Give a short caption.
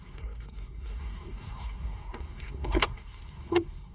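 Eating a burrito: biting and chewing, with the foil wrapper rustling and crackling sharply a few times. A steady low hum runs underneath.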